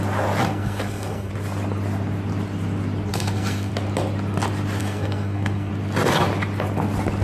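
A folding knife slitting the packing tape on a cardboard box, with scratchy clicks and rustles, then the cardboard flaps being pulled open, loudest about six seconds in. A steady low hum runs underneath.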